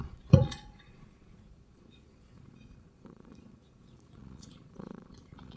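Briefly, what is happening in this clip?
A ferret sniffing and nibbling at a piece of coconut held in the fingers, close to the microphone, with soft licking and chewing sounds.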